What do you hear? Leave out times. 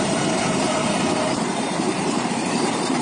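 Train passing at speed.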